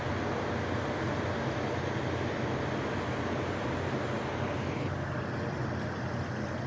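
Steady vehicle-type noise: a low rumble under an even hiss. The upper hiss drops away about five seconds in.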